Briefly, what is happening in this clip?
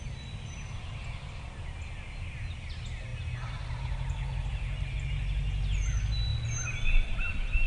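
Wild turkey yelping: two runs of about ten evenly spaced, loud notes.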